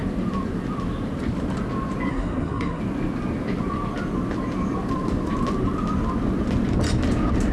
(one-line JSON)
{"title": "workum, het zool: marina, berth h - the city, the country & me: marina, aboard a sailing yacht", "date": "2009-07-18 13:32:00", "description": "wind flaps the tarp\nthe city, the country & me: july 18, 2009", "latitude": "52.97", "longitude": "5.42", "altitude": "1", "timezone": "Europe/Berlin"}